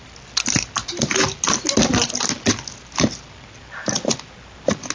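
Hand squishing and stirring runny homemade slime in a plastic tub: a string of irregular wet squelches and sticky clicks, loudest about one and a half seconds in.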